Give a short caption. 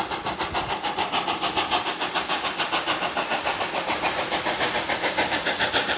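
A steam locomotive working a train toward the listener: fast, even exhaust beats that grow steadily louder.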